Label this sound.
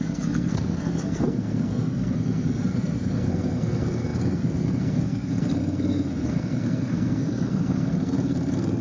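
motorcycle engine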